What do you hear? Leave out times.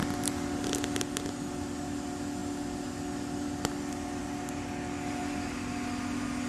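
Steady hum and noise of CNC router machinery running in a woodworking shop.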